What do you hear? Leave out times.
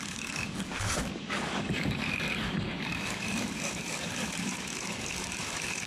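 Steady low rumble and hiss of wind and water around the kayak.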